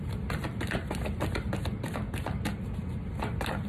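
Tarot deck being shuffled by hand: a quick, uneven run of short card clicks and flicks.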